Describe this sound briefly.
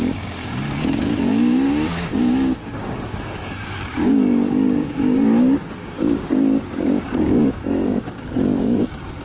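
KTM 300 XC-W TPI two-stroke single-cylinder dirt bike engine being ridden on a trail, its revs rising and falling again and again in short bursts as the throttle is opened and rolled off.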